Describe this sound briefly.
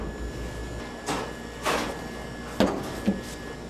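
Hands handling laminated dough: a stainless refrigerator door opening, plastic cling wrap crinkling as the dough block is unwrapped, and scattered knocks, over a steady hum of kitchen equipment.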